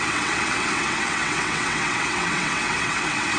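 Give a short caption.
Countertop blender running at a steady high speed with a steady motor whine, churning a jar full of thin strawberry-lemon juice.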